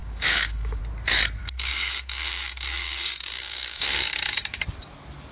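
Rope come-along being worked: its metal lever and ratchet pawl clatter and click in a few short, loud bursts, with a steadier hiss between them.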